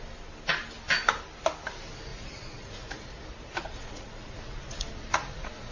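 Steel spoon stirring thick rice batter in a ceramic bowl: a faint, quick, steady stirring sound broken by several sharp clinks of the spoon against the bowl.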